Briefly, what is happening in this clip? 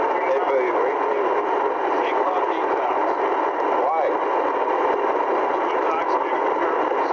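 A constant loud hiss with muffled voices under it that cannot be made out, like speech heard over a radio or a poor recorder.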